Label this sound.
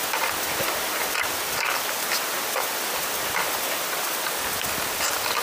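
trekking poles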